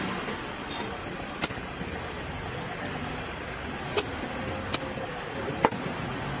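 Long fish knife cutting through a giant trevally's head on a wooden chopping block, with several sharp knocks of the blade against the wood. Under it runs a steady hum of road traffic.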